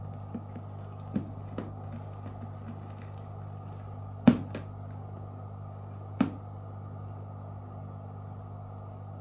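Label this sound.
hum and taps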